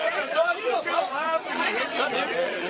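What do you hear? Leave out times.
Party crowd chatter: many people talking at once, their voices overlapping so that no single voice stands out.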